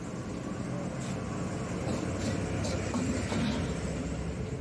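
Steady rumble of a gas burner under a wok with food sizzling in it, and a few short metal clinks.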